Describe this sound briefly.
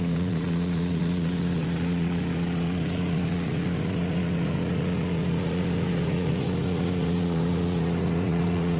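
Snowcat engine running at a steady pitch as the tracked over-snow vehicle travels along a snowy trail, heard from aboard.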